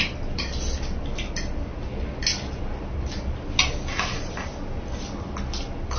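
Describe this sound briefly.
Metal forks and spoons clinking and scraping against a steel tray in irregular clicks, with the chewing of a noodle meal.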